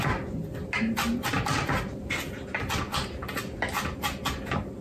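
Kitchen knife chopping garlic on a wooden cutting board: irregular sharp taps of the blade against the board, several a second, thinning out near the end.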